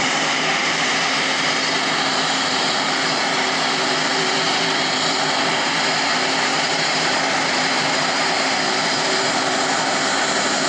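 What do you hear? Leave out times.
Airbus A319 jet engines running at taxi thrust.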